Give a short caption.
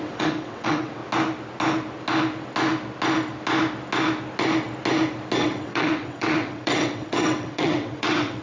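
Mallet tapping a stag-antler handle down onto a knife's tang.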